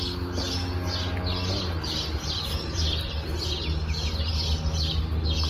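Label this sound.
bird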